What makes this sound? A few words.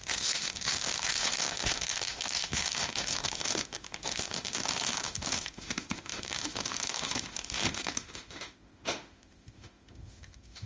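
card pack wrapper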